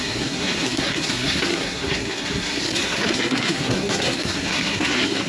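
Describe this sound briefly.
Gravel bike descending a rocky dirt trail: tyres rolling over loose gravel and rock with a continuous rushing noise, broken by frequent small clicks and knocks from stones and the bike.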